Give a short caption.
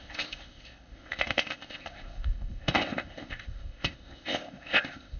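Metal shovel blade scraping and chopping into dry, stony soil in short, irregular strokes, with small stones clinking.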